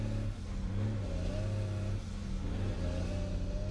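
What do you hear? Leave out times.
Semi truck's diesel engine pulling through the gears of an 18-speed manual transmission, heard from inside the cab. The engine holds a steady note under load in each gear and drops away briefly at each of about six shifts, with a couple of sharp clicks.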